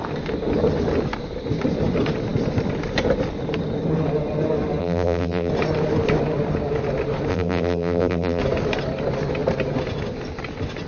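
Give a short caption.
Magicycle 52-volt, 750-watt fat-tire e-bike under way on a bumpy dirt trail: a steady whine from the motor and knobby tires over rolling rumble, with short knocks as it hits bumps.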